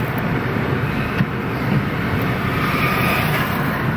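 Steady engine and road noise of a car driving slowly in town traffic, heard from inside the cabin, with a single sharp click about one and a half seconds in.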